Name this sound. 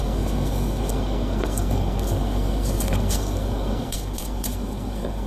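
portafilter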